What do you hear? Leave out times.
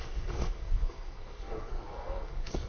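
Wind buffeting a phone microphone outdoors: a steady low rumble with gusts.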